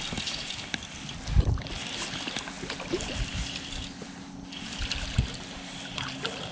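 Fishing boat on the water: a steady low hum from about two seconds in to near the end, with wind on the microphone and a few low thumps, the loudest about one and a half seconds in.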